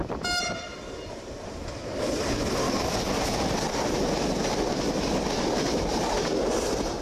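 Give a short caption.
Train horn giving the driver's greeting in two blasts on one steady note.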